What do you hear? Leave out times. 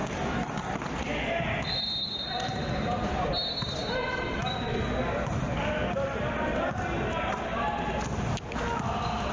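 Basketball dribbling and bouncing on a hardwood gym floor during a game, with players and spectators talking.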